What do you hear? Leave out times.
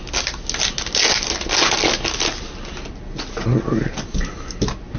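Trading card packs being torn open and cards handled: a scattered series of sharp rips, crinkles and clicks of wrapper and card stock.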